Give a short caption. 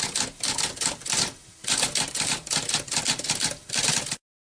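Typewriter keys clacking in quick runs of keystrokes.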